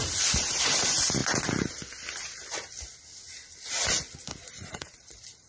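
Rustling, crunching footsteps in dry grass, dense for the first two seconds, then only a few scattered clicks and knocks.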